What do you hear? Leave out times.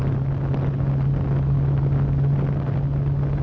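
Sport motorcycle's engine cruising at road speed with a steady drone, under heavy wind rush on the microphone from riding.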